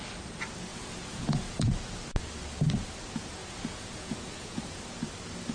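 Screwdriver working the adjustment screw on a metal compressor pressure switch, with the switch handled by hand: a few soft knocks in the first three seconds, then faint light ticks.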